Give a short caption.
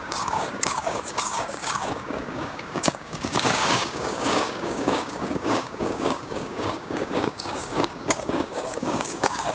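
Close, continuous crunching as chunks of refrozen deep-freezer frost are bitten and chewed, the icy crystals crackling and snapping, with a few louder bites. At times the frost block is also crushed between the hands.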